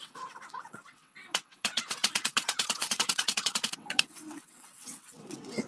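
Takis rolled tortilla chips being crushed by hand inside their foil-lined snack bag: rapid crackling crunches start about two seconds in and go on for about two seconds.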